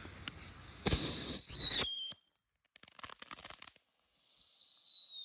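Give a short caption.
Small Röder F1 firework fountains: a spluttering fuse hiss.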